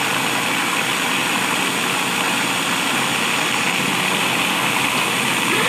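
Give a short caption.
Electric kitchen blender motor running steadily while grinding peanuts into peanut butter, its blades working the crumbly paste into a creamy one.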